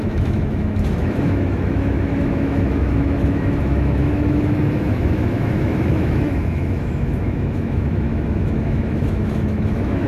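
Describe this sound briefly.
Volvo B7TL double-decker bus driving, heard from the upper deck: its ZF automatic gearbox whines, a tone that steps up and slides back down several times as the bus speeds up and slows, over the drone of the Volvo D7C six-cylinder engine and its turbo hoovering, with road noise.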